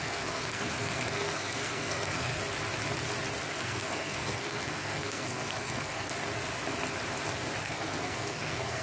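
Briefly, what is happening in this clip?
Masala-coated cauliflower pieces deep-frying in hot oil: a steady sizzle of bubbling oil, frying them until crisp. A few soft knocks sound over it.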